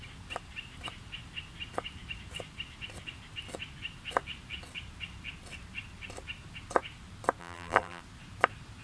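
Kitchen knife chopping fresh green herbs on a wooden cutting board: sharp knocks about twice a second, the hardest ones near the end. A bird gives a fast run of short high chirps through most of it.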